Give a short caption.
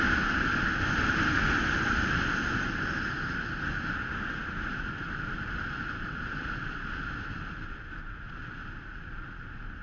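Car driving on a snow-covered road, heard from a camera mounted outside on the bonnet.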